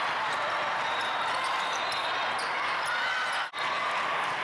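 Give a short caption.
Busy volleyball tournament hall din: many overlapping players' and spectators' voices from several courts, with volleyballs being hit and bouncing on the court.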